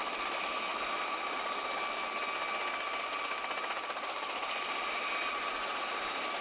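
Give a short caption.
MV-22 Osprey tiltrotor running on the ground with its nacelles upright: the twin turboshaft engines and spinning proprotors make a loud, steady rush with a high whine held on a few steady tones.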